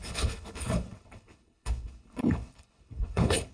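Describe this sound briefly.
A kitchen knife rasping in irregular strokes as it cuts through a hōseki-kintoki bigeye's scaly skin and flesh on a plastic cutting board.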